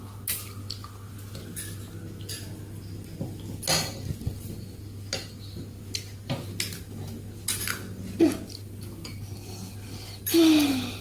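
Metal spoons clinking and scraping against small glass bowls as cake is eaten: scattered sharp clicks, the loudest about three and a half seconds in. A child's short voice sounds twice near the end.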